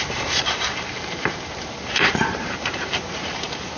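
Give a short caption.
Soft rustling and rubbing of a paper towel and fingertips on a small plastic model locomotive body, wiping off excess paint.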